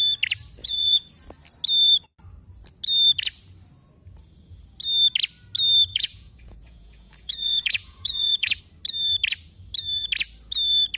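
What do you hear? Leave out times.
Caged prenjak calling busily: sharp, high notes repeated in quick bouts of a few notes each, with short pauses between bouts.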